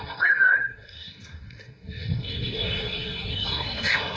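Young Jamnapari buck goat bleating: a wavering bleat about half a second in, then two short, sharp sounds near the end.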